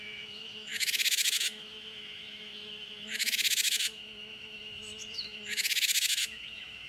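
Japanese tit 'jar-jar' snake alarm call: a harsh, buzzing rasp repeated three times, each about three-quarters of a second long and a little over two seconds apart, signalling a snake. A faint steady high drone runs underneath.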